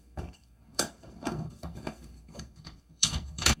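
Handling noise from small parts and tools: a single sharp click about a second in, faint rustling, then a quick run of clicks and taps near the end.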